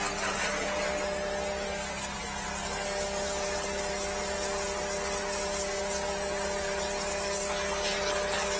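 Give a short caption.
Water spraying from a high-pressure sewer jetter hose. Under the steady hiss.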